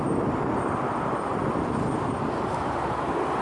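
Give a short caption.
A Boeing 777's twin jet engines on final approach and landing.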